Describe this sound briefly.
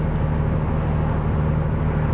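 Diesel engine of a DAF SB120 Wright Cadet single-deck bus idling steadily while the bus stands still, heard from inside the passenger saloon as an even low drone.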